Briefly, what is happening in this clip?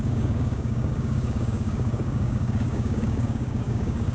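ATV engine running steadily while the quad is ridden along a bumpy trail, heard from the rider's seat.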